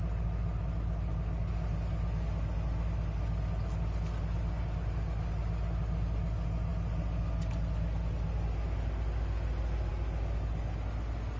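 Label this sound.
boat engine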